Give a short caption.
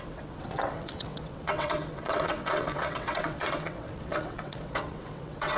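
Small metal clicks and taps in scattered clusters as M6 flange-head bolts are threaded in by hand and turned with a small hand key, securing nylon sliders to an aluminium skid plate.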